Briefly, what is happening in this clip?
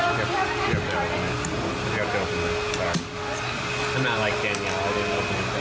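Indistinct chatter of several people over a steady hum, with a few sharp knocks and rustles from a cardboard coffee carton being handled.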